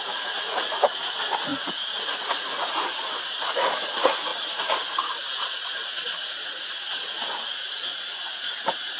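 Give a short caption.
Steady high-pitched insect drone in forest, with scattered short rustles and clicks from dry leaves.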